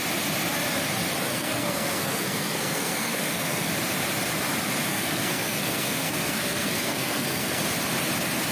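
Waterfall pouring over boulders into a pool: a steady, unbroken rush of falling water.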